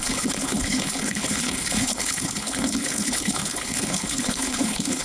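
Water streaming from the spouts of an ice-coated fountain and splashing steadily over the icicles and icy stone.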